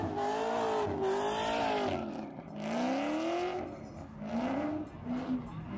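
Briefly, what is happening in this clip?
Cadillac CTS coupe doing a smoky burnout.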